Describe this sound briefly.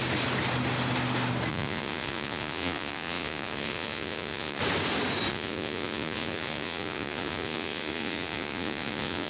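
Freight cars of a mixed manifest train, tank cars and boxcars, rolling past at close range: a steady rumble with the wheels clacking continuously over the rails.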